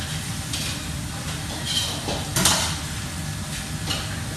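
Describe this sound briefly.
Kitchen background: a steady low hum with scattered clinks and knocks.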